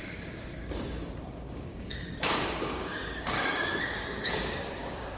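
Badminton rally: rackets striking the shuttlecock five times, about a second apart, the later hits the loudest, with short squeaks between hits.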